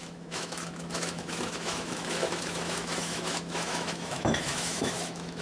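Clear plastic bag crinkling and rustling as it is handled around a boxed model train tender, with two sharp knocks about four and a half and five seconds in.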